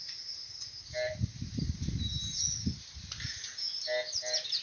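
Rural outdoor ambience with high-pitched bird chirps and calls throughout. A few short beep-like tones sound about a second in and twice near the end. A low rumble runs from about a second in to about three and a half seconds.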